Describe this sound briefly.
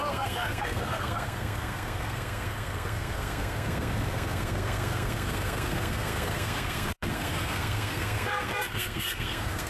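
Busy street traffic: a steady low rumble of engines and tyres.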